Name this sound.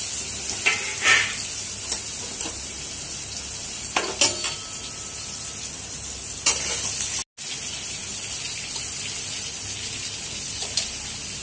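frying food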